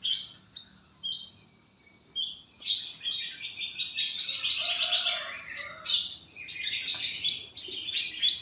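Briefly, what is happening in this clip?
Many small aviary birds chirping and twittering, a busy run of quick, high calls with short pauses.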